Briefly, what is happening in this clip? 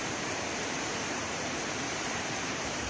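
Heavy rain falling as a steady, dense hiss.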